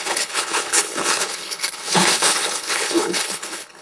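Plastic bubble wrap being squeezed and crinkled, a stream of small crackling pops with one much louder pop a little over two seconds in.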